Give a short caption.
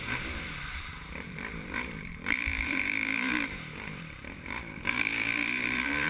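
Dirt bike engine under hard riding, its pitch rising and falling again and again as the throttle opens and closes and the gears change.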